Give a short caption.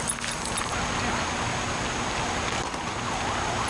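A tennis ball knocking on a hard court.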